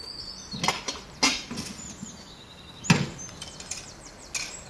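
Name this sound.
knocks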